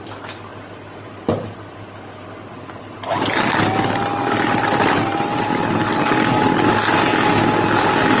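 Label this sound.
hand mixer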